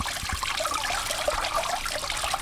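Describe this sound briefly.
A steady stream of running water splashing onto cubes of peeled aloe vera gel in a plastic colander while a hand rubs them, rinsing the slime off the gel.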